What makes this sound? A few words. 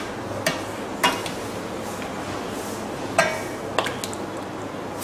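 ladle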